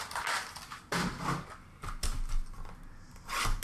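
A sealed cardboard box of trading cards being handled: a few short rustles and scrapes, with a quieter stretch in the middle.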